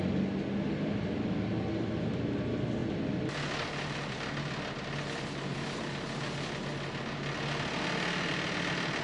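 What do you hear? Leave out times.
City bus heard from inside the cabin while driving: a steady low engine drone with road rumble.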